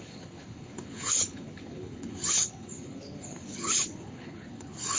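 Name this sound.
knife sharpening steel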